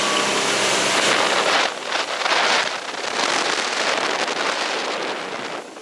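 Wind gusting across the microphone on a moving boat, a rushing noise that swells and eases, loudest around one and a half to two and a half seconds in.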